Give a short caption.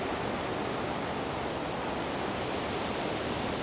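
Steady rushing noise of surf and wind on an open beach, an even wash with no single wave breaks standing out.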